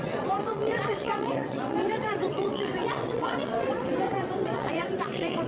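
Indistinct chatter of many people talking at once, with a low steady hum underneath.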